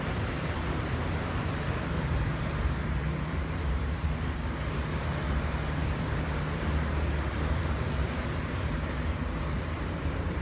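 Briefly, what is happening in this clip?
Paint booth ventilation fans running: a steady, even rush of air with a low hum underneath.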